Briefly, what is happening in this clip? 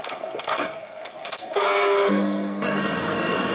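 Bosch stand mixer running, its wire whisk beating egg whites stiff in a steel bowl while powdered sugar is added.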